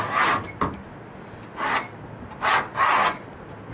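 A hand blade scraping and cutting a small piece of leather on a workbench: about four short rasping strokes, with a sharp click just under a second in.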